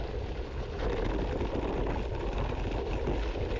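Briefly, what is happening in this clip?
Mountain bike riding over a rocky, muddy trail, heard through a handlebar-mounted camera.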